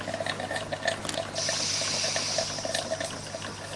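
Cotswold Heritage Perseus model steam engine running steadily, its exhaust chuffing rapidly and evenly through a chuff pot. A louder, higher steam-like hiss joins about a second in and stops about two seconds later.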